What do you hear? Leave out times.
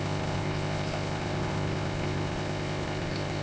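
Barreto walk-behind trencher running steadily under load as its digging chain cuts a trench through clay soil.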